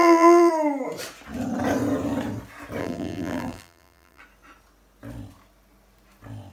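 Alaskan malamute vocalising: one loud, pitched howl-like call lasting about a second and a half, then two rough, low, growling grumbles, and two short, fainter grumbles near the end.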